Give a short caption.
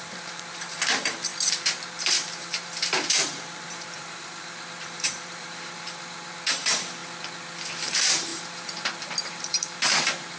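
Irregular sharp clanks and knocks, about a dozen in clusters, from recovery workers handling gear at the front wheel of a crashed car. Underneath is a steady engine idling hum.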